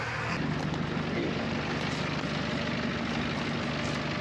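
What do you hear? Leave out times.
Four-wheel-drive vehicle's engine running while driving an off-road track.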